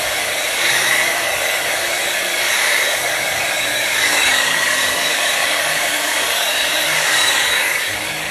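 Handheld hair dryer blowing a steady rush of air that rises and falls in loudness every second or two as it is swept across wet acrylic pour paint, blowing the paint out into a bloom.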